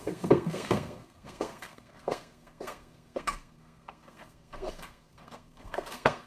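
Irregular knocks, clicks and clatter of people moving through a cluttered garage: footsteps and objects bumped or handled, loudest about half a second in and again near the end. A faint steady hum runs underneath.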